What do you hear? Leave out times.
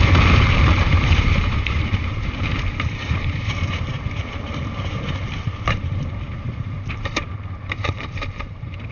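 Wind rushing over a skydiver's helmet-camera microphone in freefall and through parachute openings.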